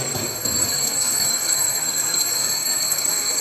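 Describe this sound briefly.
Bells rung continuously at the elevation of the chalice during the consecration at Mass.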